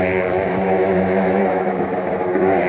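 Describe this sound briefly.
Motorcycle engine held at high revs as it rides around the vertical wooden wall of a wall-of-death drum.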